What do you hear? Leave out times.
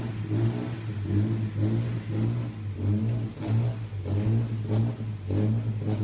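Plymouth Duster's 225 slant-six engine running on its newly fitted sequential fuel injection, through dual exhaust headers.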